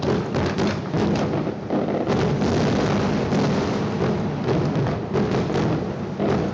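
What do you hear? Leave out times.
A rapid, unbroken barrage of gunpowder bangs and crackle from festival fireworks and pyrotechnics fired off boats on the bay, echoing over the water.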